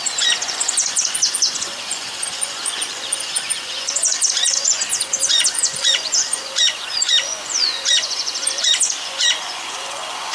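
Several wild birds singing together: many quick high chirps, sweeps and short trills, thickest in the second half, over a soft lower note that repeats about twice a second.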